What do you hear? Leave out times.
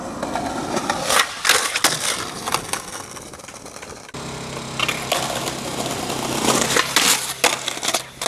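Skateboard wheels rolling on concrete and pavement, with sharp clacks from pops and landings, and trucks grinding along a ledge.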